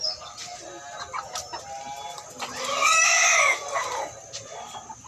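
Indonesian native (kampung) chickens clucking softly, with one loud call of about a second from a chicken about two and a half seconds in.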